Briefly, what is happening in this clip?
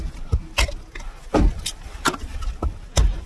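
Hatchet splitting kindling on a wooden chopping block.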